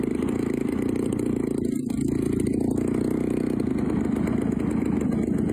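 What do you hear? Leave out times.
Engine of a large RC aerobatic model propeller plane, hand-started by flipping the propeller.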